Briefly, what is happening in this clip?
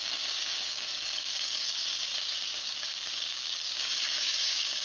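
Meatballs sizzling steadily as they brown in fat in a stainless steel pan, with a few light clicks as a utensil turns them over.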